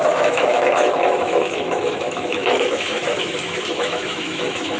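Water from a tap gushing into a plastic bowl as it fills, a steady splashing pour that eases slightly in loudness over the seconds.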